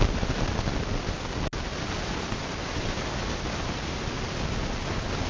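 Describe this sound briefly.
Hunter Low Profile ceiling fan running at high speed: the rush of air off its blades, a loud steady hiss with gusty low buffeting on the microphone.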